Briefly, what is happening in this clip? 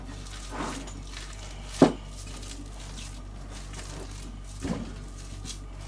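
Hands kneading and squeezing a raw ground-beef mixture in a bowl: soft, wet squelches and pats.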